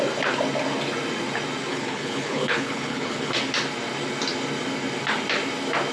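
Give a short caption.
Plastic detergent bottle squeezed in gloved hands, crackling and clicking irregularly, while a thin stream of dish soap trickles into the toilet-bowl water, over a steady background hum.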